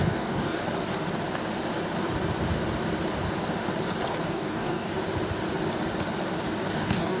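Steady low background rumble, with a few faint clicks and one sharp tap near the end as a spiral notebook is handled and closed.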